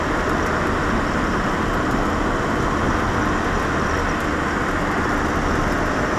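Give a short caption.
Steady road, tyre and engine noise heard inside a Lotus Elise's cabin as it drives along at an even pace.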